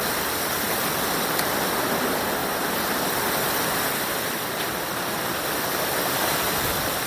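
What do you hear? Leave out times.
Wind blowing.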